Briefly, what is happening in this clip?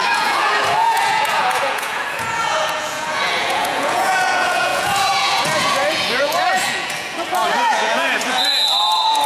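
Basketball being dribbled on a hardwood gym floor among the mixed voices of players and spectators, echoing in a large hall.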